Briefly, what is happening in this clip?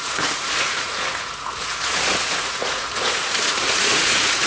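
Bubble wrap and clear plastic wrapping crinkling and crackling as it is pulled off a boxed set of LP records.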